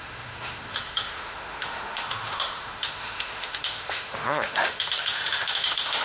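Scattered light clicks and ticks of small metal parts and brass chips being handled at a milling-machine vise, coming thick and fast in the last second and a half. A short pitched sound breaks in about four seconds in.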